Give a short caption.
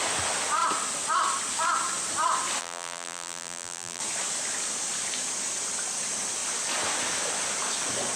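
Pool water washing and splashing around a swimming polar bear.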